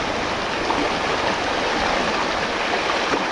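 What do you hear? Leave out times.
Fast, shallow river rapids rushing in a steady, loud wash of water.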